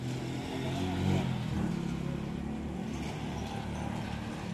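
A motor vehicle engine running nearby, a low rumble that grows louder between about a half and one and a half seconds in and then eases off.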